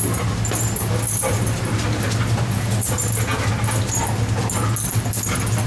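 A dog searching by scent, sniffing and moving about on carpet, its collar tags jingling in short bursts now and then, over a steady low hum.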